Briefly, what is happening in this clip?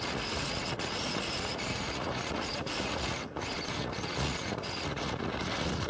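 Wind rushing over the microphone of a Honda CX500 motorcycle riding at road speed, with the bike's V-twin engine running steadily beneath it.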